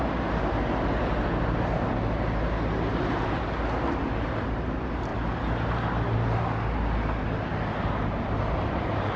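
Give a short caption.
Steady outdoor background noise: a low rumble under an even hiss, with no bird calls standing out.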